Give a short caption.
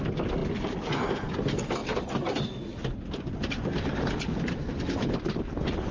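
Wind buffeting the microphone in a steady, rough rumble, with many small clicks and knocks scattered over it.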